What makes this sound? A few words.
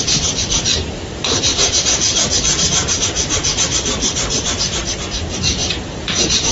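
pastel pencil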